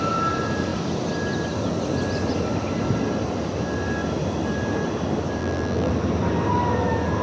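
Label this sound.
train bell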